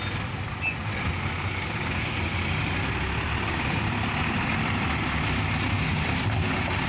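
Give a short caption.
Heavy diesel dump trucks running steadily, with a few sharp air-brake hisses.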